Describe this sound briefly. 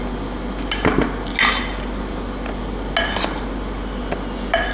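Utensils and bowls clinking against a glass mixing bowl while cookie dough is mixed and flour is added: a handful of sharp clinks, each ringing briefly.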